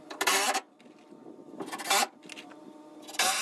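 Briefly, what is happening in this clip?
Cordless drill driving screws into 2x4 framing lumber in short bursts, one after another.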